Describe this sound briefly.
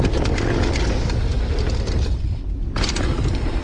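Mountain bike riding fast down a dirt trail, heard from a camera on the rider: wind buffeting the microphone as a steady low rumble, over tyres rolling on dirt and stones and the bike clattering over bumps. The tyre and clatter noise drops away briefly a few times.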